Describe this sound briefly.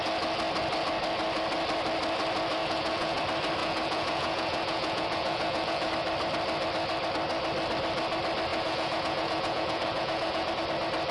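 A BMW's engine held at steady high revs through a long burnout, rear tyres spinning against the pavement. The note is loud and barely changes in pitch.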